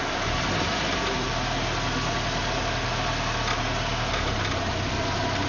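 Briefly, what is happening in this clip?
Motor vehicle engine idling steadily.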